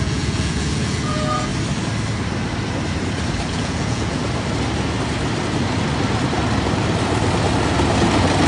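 A miniature ride-on railway locomotive running, its engine sound steady at first and growing louder near the end.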